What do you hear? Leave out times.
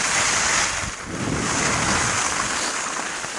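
Wind rushing over the microphone together with the hiss and scrape of skis on packed snow during a downhill run.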